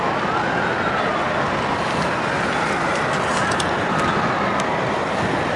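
Steady outdoor background noise with a faint siren wailing behind it, its pitch rising and falling slowly, and a few light clicks about halfway through.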